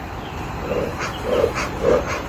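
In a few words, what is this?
smoker bellows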